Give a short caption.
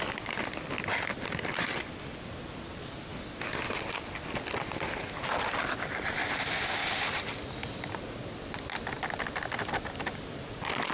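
A plastic pasta packet crinkling in several bursts as it is handled.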